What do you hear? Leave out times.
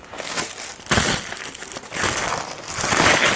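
Packaging crinkling and rustling in irregular bursts as a mailer is handled and opened, with a few light knocks.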